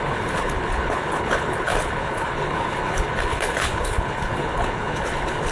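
Scissors snipping through packing tape on a small cardboard box, with the tape and cardboard being pulled apart: a few sharp clicks, two about one and a half seconds in and a quick cluster of three near four seconds in, over a steady hiss.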